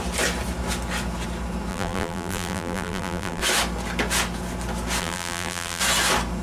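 Cardboard box handled and knocked, then a drawn-out scraping rub near the end as the inner box of the keyboard packaging slides out of its printed cardboard sleeve.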